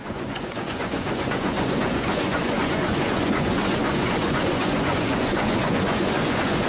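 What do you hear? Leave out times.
Steam locomotive S.P.L.CO. #28 running along the line, a steady loud rush of train noise with the clickety-clack of wheels over rail joints.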